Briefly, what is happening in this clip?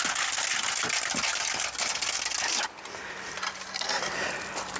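Concrete pump running, pushing concrete through its flexible hose into the trench: a steady, loud mechanical noise full of fine rapid rattling.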